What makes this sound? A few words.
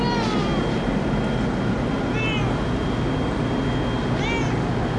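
cat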